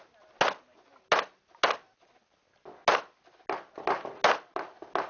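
Handgun shots fired in a string, about one every half second, then a pause of about a second before a quicker run of shots near the end.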